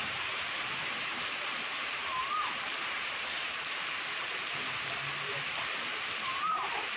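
Steady rain falling, an even hiss. Three brief rising calls sound over it, at the start, about two and a half seconds in and near the end, the last the loudest.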